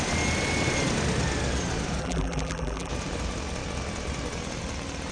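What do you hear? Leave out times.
A truck driving through a parking structure, its engine running with a steady low rumble.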